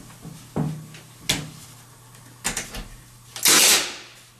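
A few light knocks as window trim is pressed into place, then near the end one loud, sharp shot with a short ringing tail: a Milwaukee cordless 16-gauge finish nailer driving a nail.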